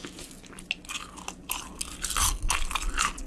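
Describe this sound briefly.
Close-miked chewing of a giant marshmallow: mouth sounds with many small sharp clicks.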